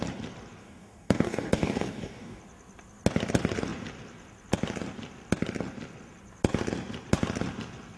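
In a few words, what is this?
firework cake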